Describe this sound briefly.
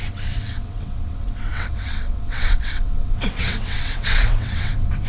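A person gasping and breathing hard in short, uneven breaths that grow louder, over a steady low rumble.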